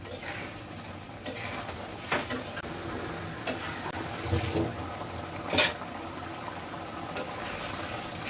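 Spiced gravy of a stinging catfish curry bubbling and sizzling in a pan while a spatula stirs it, the fish being cooked down in the masala. The spatula scrapes and knocks against the pan about six times, most loudly about five and a half seconds in.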